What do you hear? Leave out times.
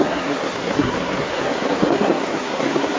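Steady wind rushing over an open mountainside.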